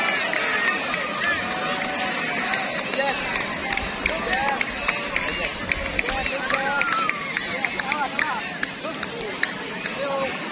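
A large crowd of spectators talking and shouting, many voices overlapping into a continuous babble.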